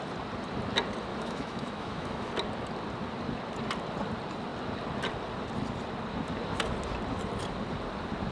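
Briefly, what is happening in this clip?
Split wooden kindling catching and crackling in a fire pit.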